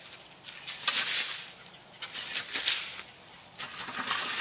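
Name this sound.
rake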